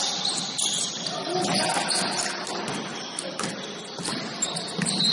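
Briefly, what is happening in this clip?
Basketball game sounds in a gym: sneakers squeaking in short, high chirps on the court floor.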